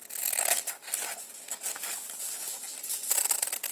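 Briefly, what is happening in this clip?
Scissors cutting through rolled construction paper, with irregular snips and paper rustling as it is handled.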